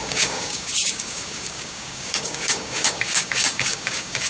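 White plastic spatula scraping over the flesh side of chrome-tanned leather as Tokonole is spread on it: short dry scrapes and ticks, with a quick run of them in the middle.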